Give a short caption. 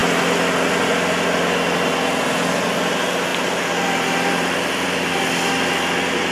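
Small articulated sidewalk tractor with a front snowblower running steadily: engine hum with the rush of the blower throwing snow.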